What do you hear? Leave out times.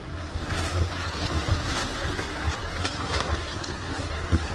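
Wind buffeting a bow-mounted camera microphone on a kayak, a steady low rumble, with choppy river water slapping and splashing irregularly against the hull.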